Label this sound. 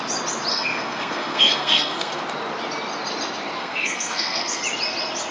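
bird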